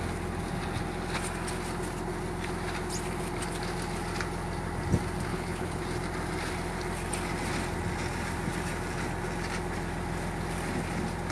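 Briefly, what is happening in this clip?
Fishing boat's engine running with a steady drone and a hiss of wind and water.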